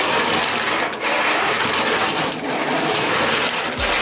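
Brick-built steam locomotive model with Power Functions motors running at full speed over plastic track and points: the motors whir and the wheels roll on the plastic rails. It is a continuous noisy sound with short dips about every one and a half seconds.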